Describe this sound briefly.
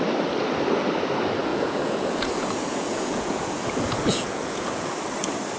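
Shallow mountain stream rushing steadily over stones, close to the microphone.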